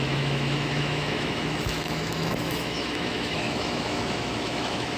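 Steady outdoor background noise, with a low hum in the first half and two short clicks about one and a half and two seconds in.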